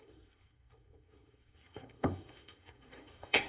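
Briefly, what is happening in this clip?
Hand wrenches working on a car's rear brake line fitting and caliper bolts: irregular metal clicks, clinks and knocks.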